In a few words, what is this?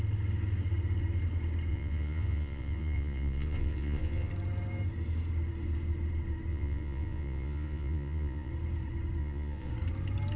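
motorcycle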